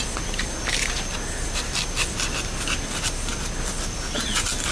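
Knife cutting into a dragon fruit on a glass plate: faint scraping and small clicks, growing more frequent near the end, over a faint steady high tone.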